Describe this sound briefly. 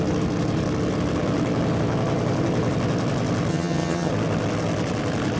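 Two Top Fuel Funny Cars' supercharged nitromethane V8s idling steadily and loudly on the starting line.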